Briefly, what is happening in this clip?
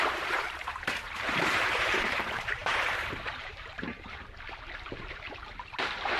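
Water splashing and sloshing in a concrete tank as custard apples are scrubbed and washed by hand, with repeated sharp splashes.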